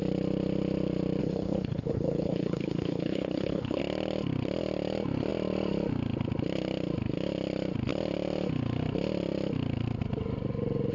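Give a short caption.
125cc Zongshen pit bike's single-cylinder four-stroke engine running while being ridden.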